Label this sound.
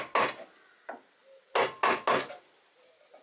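hammer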